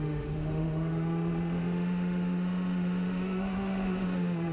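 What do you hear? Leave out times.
Peugeot 205 GTI race car's four-cylinder petrol engine heard from inside the stripped cabin under hard acceleration.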